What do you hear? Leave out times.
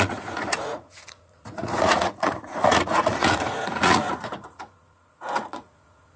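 LG AF290W VHS video recorder's cassette mechanism at work: light clicks.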